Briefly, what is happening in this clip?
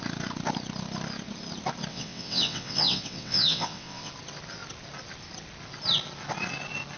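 Bird calls.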